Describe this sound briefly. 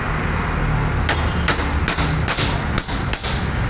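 Metal hand tools clicking and tapping against parts of a dismantled steering rack.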